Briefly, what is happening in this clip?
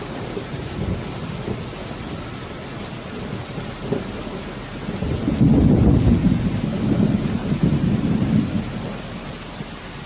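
Steady rain with two rolls of thunder.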